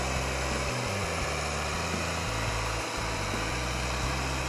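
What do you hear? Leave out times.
Case IH MX305 tractor's six-cylinder diesel engine running steadily as the tractor drives slowly past.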